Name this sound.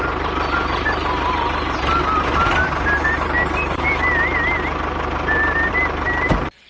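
toy tractor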